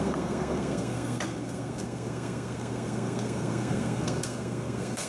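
Steady background rumble of a studio with a low hum that comes in about a second in, and a few faint clicks.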